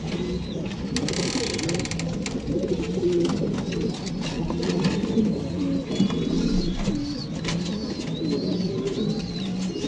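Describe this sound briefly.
Pigeons cooing over and over in low, rolling coos, with thin high chirps now and then.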